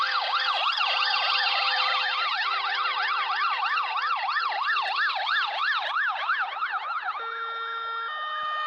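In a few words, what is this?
ambulance siren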